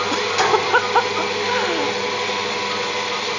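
Homemade passenger lift running: its electric hoist motor hums steadily as the cage climbs the lattice mast.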